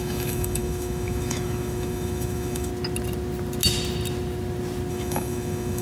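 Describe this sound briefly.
Sharp metal clicks from the small parts at the back of a Springfield Hellcat pistol slide as the striker retainer plate is worked off.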